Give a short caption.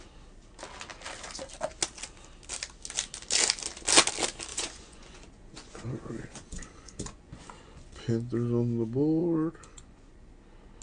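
Trading card packs being torn open and cards handled: a scattered series of sharp rips, crinkles and clicks of wrapper and card stock.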